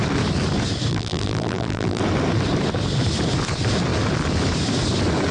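Loud, steady wind rush buffeting the camera microphone during a fast ski descent, mixed with skis scraping and hissing over the packed snow.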